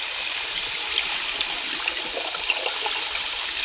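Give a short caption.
Steady hiss of river water heard through an underwater microphone, with a fine crackle in it and a few small ticks.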